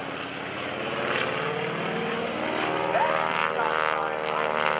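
Stock PT-17 Stearman biplane in aerobatic flight, its 220-horsepower Continental seven-cylinder radial engine and propeller running steadily. The sound swells from about a second in and stays loud for the rest of the pass.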